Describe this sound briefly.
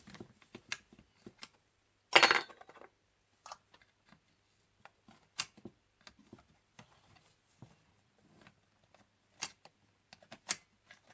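Irregular clicks, knocks and rubbing of plastic and metal parts being handled and taken apart: a Honda VFR400 NC30 headlight and instrument bracket assembly being dismantled on a wooden workbench.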